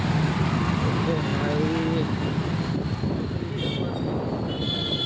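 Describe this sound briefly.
Busy market-street traffic heard from a moving two-wheeler: engines running close by, road and wind noise, and scattered voices of the crowd.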